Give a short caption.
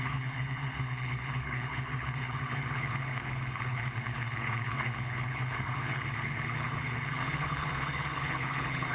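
MikroKopter Quad XL quadcopter's electric motors and propellers buzzing steadily in flight, heard close up from the onboard camera.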